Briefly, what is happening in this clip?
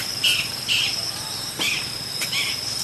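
Insects trilling outdoors in a steady, high, thin drone.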